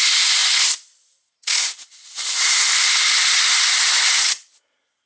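Compressed air hissing from an air-hose nozzle into a motorcycle brake caliper's fluid port, forcing out two tight, crusty pistons. One blast cuts off about half a second in, then a short puff and a second long blast that stops about four and a half seconds in.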